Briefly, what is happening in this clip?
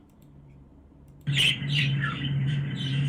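Recorded budgerigar chatter played back through a speaker.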